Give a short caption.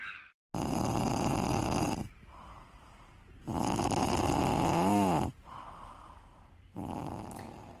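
A sleeping cat snoring.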